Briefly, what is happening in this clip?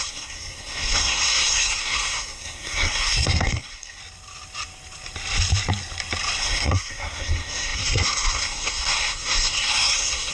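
Skis scraping and hissing over snow through a run of quick turns down a mogul trail.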